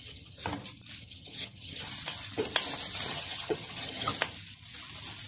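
A steady crackling hiss, like food sizzling, with a few sharp clicks and pops scattered through it.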